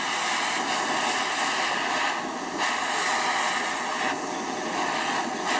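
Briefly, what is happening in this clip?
Handheld gas torch on a screw-on gas canister burning with a steady hiss, its flame heating a steel spring.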